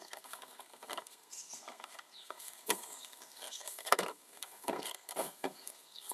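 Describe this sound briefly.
Phillips screwdriver working the screws out of the plastic license plate lamp lens on a 2007 Toyota Highlander: many irregular sharp clicks and small scrapes of the metal tip on the screws and of fingers on the plastic cover as it loosens.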